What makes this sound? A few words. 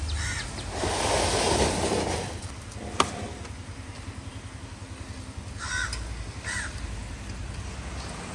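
bird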